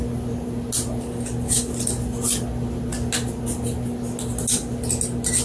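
Quick, irregular scratchy strokes of a cleaning tool scrubbing a dirty Glock 43X pistol part by hand, with a sharper tick about three-quarters of the way through, over a steady low hum.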